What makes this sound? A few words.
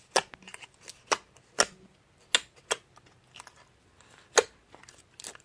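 slime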